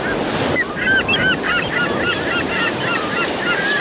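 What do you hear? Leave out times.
A flock of gulls calling over a steady wash of surf.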